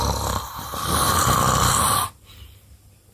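A person snoring: two drawn-out, rattling snores, the second starting about a second in and stopping a little past halfway.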